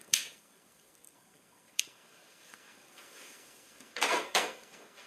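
A few sharp metallic clicks and clinks from handling a lit tinplate meths burner and the metal lighting rod on a tabletop: one click near the start, another about two seconds in, then a louder double clatter about four seconds in.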